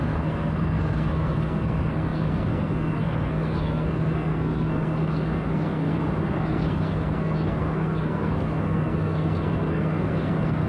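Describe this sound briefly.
Airport ambience: a steady low engine hum, with small birds chirping over it again and again.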